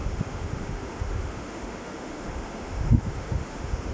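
Low rumbling handling noise on the microphone over a pan of simmering kofta gravy, with irregular muffled knocks and one louder knock about three seconds in as a spatula goes into the pan.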